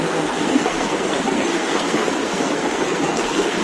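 Fast, shallow river current rushing steadily over a rocky riffle.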